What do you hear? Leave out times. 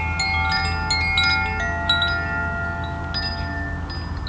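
Koshi chimes tinkling in irregular clusters of bright ringing notes, their clapper clicking against the tuned rods. Under them the deep hum of a tam-tam gong slowly fades.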